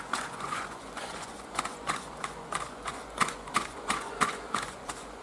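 Paintbrush stirring and dabbing white glue thinned with water in a plastic plate: a quick run of light taps and clicks, about three a second.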